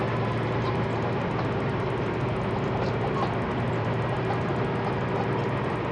FX Tank Mix 1 Speeds-1234
mixture of mechanical sounds. motors clicks and squeaks.
inspired by military tank
motorized, machine, tank, mechanical, squeaky, rolling